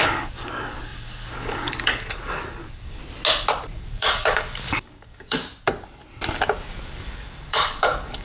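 A hand wrench clicking and clinking on the chrome derby-cover screws of a Harley-Davidson Twin Cam's primary cover, about a dozen sharp metallic clicks at irregular intervals, as the screws are tightened down.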